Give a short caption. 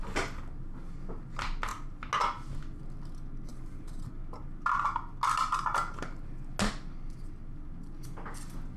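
Hands unwrapping and opening a sealed box of sports cards: plastic wrap crinkling and tearing, with cardboard being handled in a string of short rustles and clicks.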